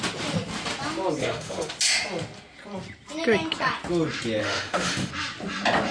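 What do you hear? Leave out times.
Indistinct voices talking, too unclear for the words to be made out.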